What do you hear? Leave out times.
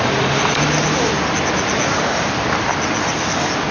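Insects chirping in a fast, steady, high-pitched pulsing over a background hiss.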